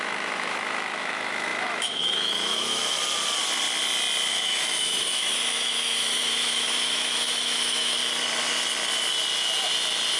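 Handheld power tool running steadily as it cuts through a rubber hose, with a high whine that jumps higher just after one and a half seconds in.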